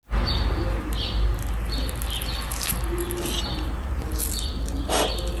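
Birds chirping in short repeated calls over a steady low hum, with a single sharp click about three seconds in.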